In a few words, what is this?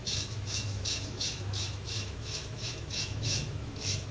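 safety razor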